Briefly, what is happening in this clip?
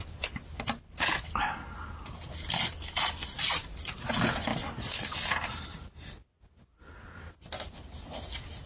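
A book page of thin, old paper torn along a deckle-edge tear ruler, ripping in a series of short tears with pauses between them.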